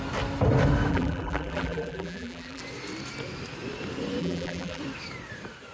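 Isuzu side-loader garbage truck: one loud bang about half a second in, then the truck's engine and drivetrain whine rising steadily in pitch as it drives off, and falling away near the end.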